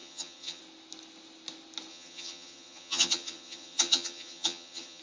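Canon EOS DSLR's rear control dial and buttons clicking as its menus are scrolled through: short, sharp clicks at irregular spacing, with two quick runs of them a little past halfway.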